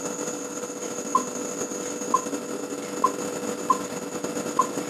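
Canon EOS 650D camera's confirmation beeps, six short high beeps at uneven intervals as its touchscreen is tapped, each tap registering on the newly replaced LCD.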